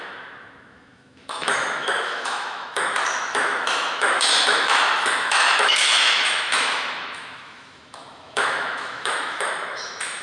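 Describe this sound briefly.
Table tennis rallies: the plastic ball clicking sharply off the table and the players' rubber-faced bats in quick alternation. The clicks come in several runs of play, each broken off by a short pause between points.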